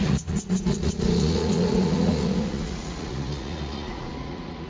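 Steady mechanical drone of workshop machinery, with a few brief dips about half a second to a second in, easing somewhat after about three seconds.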